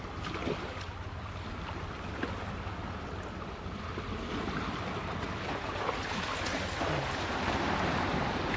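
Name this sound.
water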